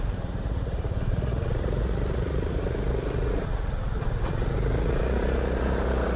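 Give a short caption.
Yamaha XMAX 250 scooter's single-cylinder engine running steadily while being ridden, mixed with wind and road noise.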